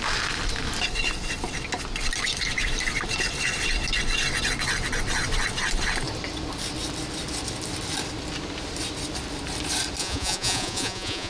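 Wooden chopsticks stirring and scraping around a small cup, mixing in freshly squeezed wasabi. The stirring stops about five and a half seconds in, leaving only a few faint clicks.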